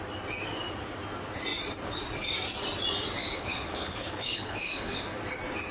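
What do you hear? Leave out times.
Breaded potato drumsticks deep-frying in hot oil.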